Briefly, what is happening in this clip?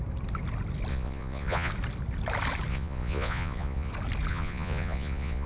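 Steady low rumbling outdoor noise, like wind buffeting a handheld microphone.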